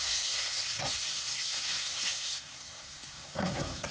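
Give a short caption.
Strips of meat sizzling in hot oil in a nonstick frying pan, stirred with a wooden spatula.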